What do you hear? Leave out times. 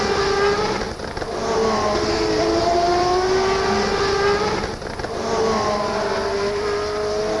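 Formula One racing engines running at high revs.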